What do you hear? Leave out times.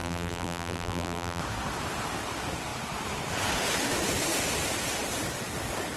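Ocean surf breaking over and between rocky outcrops and washing into a cove.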